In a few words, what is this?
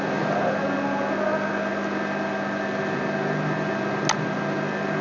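computer mouse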